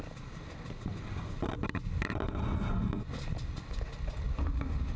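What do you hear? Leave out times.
Many dirt bike engines running together in a crowded start grid, heard as a dense, muffled low rumble. Crowd voices and a few sharp knocks come through on top.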